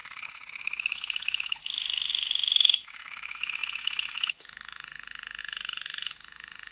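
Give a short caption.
Domestic canary singing.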